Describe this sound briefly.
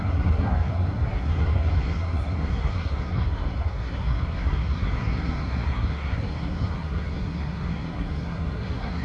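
Boeing 737 twin jet engines running at high power as the airliner rolls along the runway: a loud, deep rumble that slowly fades as the aircraft moves away.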